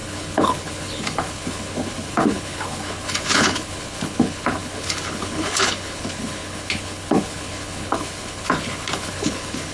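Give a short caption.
Big-headed turtle's claws and shell knocking and scraping against the glass aquarium as it clambers about: irregular sharp clicks and knocks, sometimes several in quick succession, over a faint steady hum.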